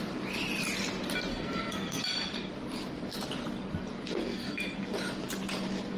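Metal forks and spoons clinking and scraping against ceramic bowls of noodles, in many short irregular clinks, the loudest about one and a half seconds in. A steady low hum runs underneath.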